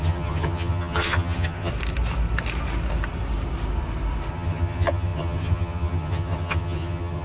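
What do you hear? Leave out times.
Thick white slime being stretched, folded and squished by hand, giving small sticky pops and crackles.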